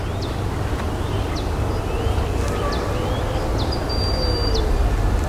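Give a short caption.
Marsh ambience.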